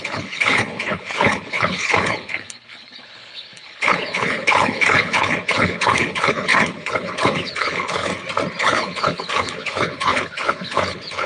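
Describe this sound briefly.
Hand milking a Holstein Friesian cow: streams of milk squirt rhythmically into a steel bucket already full of frothy milk.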